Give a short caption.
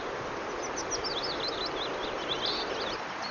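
Small songbirds singing in gorse scrub.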